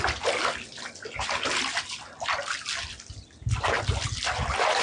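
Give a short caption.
Hands scooping water from a pool and splashing it onto a face, again and again: irregular splashes and trickles of water falling back into the pool.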